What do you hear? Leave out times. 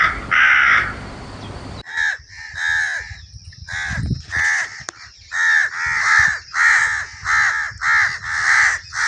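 Crows cawing: a long, loud series of repeated caws in runs.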